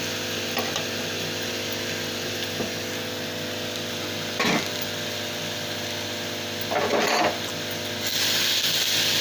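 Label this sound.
frying food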